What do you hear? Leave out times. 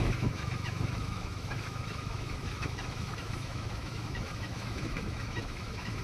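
Yamaha R15 V3 motorcycle's single-cylinder engine running steadily on the move, with wind noise over the microphone.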